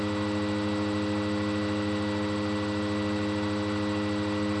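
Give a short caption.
A steady electrical hum made of several constant tones, unchanging throughout.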